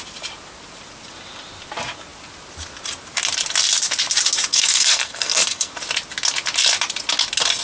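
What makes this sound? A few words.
foil wrapper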